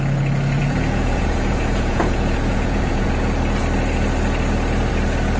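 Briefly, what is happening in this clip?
Yanmar SA324 compact tractor's three-cylinder diesel engine running steadily.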